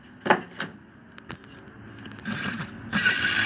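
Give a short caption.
Irregular scraping, knocking and clinking of hand tools and pipe fittings during plumbing work on a water pump's connections.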